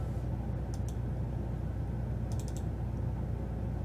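A few short clusters of computer mouse and keyboard clicks, about a second in and again near two and a half seconds, over a steady low hum.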